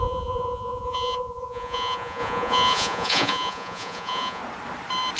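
Hospital heart monitor beeping at a steady pulse, about one beep every 0.8 seconds, each beep marking a heartbeat. A low droning tone fades out in the first second and a half. Two short rushing noises cut through, the louder one about three seconds in.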